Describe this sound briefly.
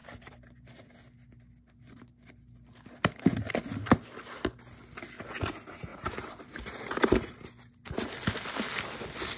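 Filament-reinforced packing tape on a small cardboard box being slit with a knife and torn off, in irregular stretches of tearing and scraping.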